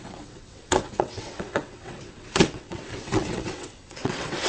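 A large cardboard toy box being handled: several sharp knocks and clicks spread about a second apart, with rubbing and rustling of cardboard between them, the rustling strongest near the end.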